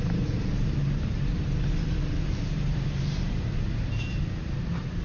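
Steady low rumble of an engine running, with a short click near the end.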